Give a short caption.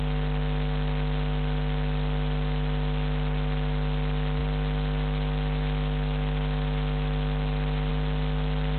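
Steady 50 Hz electrical mains hum with its overtones and a faint hiss, unchanging throughout. No boat engine stands out above it.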